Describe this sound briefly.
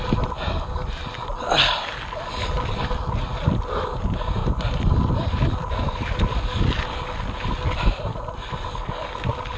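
Mountain bike climbing a rocky dirt singletrack: a continuous rumble of wind and tyres on the microphone, broken by scattered sharp knocks and rattles as the bike rides over rocks.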